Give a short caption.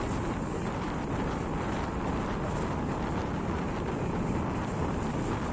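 S14 diesel multiple-unit train running at speed, heard from an open window: a steady rush of wind on the microphone over the train's running noise.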